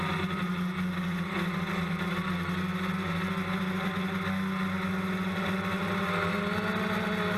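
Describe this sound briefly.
Multicopter's electric motors and propellers buzzing steadily, picked up by a camera mounted on the craft as it climbs.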